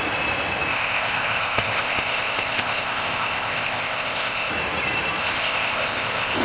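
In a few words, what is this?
train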